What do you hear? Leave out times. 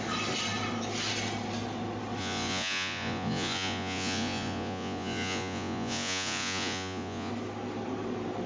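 Floor scraper machine running with a steady hum while its blade scrapes tile and thinset mortar off a concrete slab.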